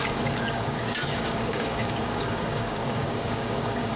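Corn dogs deep-frying in a pot of hot oil: steady sizzling and bubbling, with scattered small pops.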